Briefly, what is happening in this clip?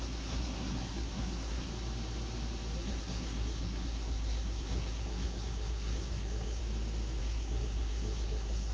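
Infiniti G37's 3.7-litre V6 engine idling steadily.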